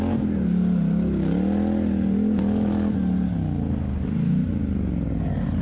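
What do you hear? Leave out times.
Four-wheel-drive race ATV engine running hard.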